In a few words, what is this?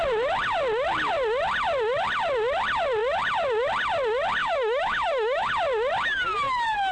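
siren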